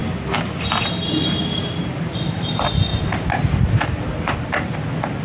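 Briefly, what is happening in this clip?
A small screw being driven with a hand screwdriver into a plastic toy truck.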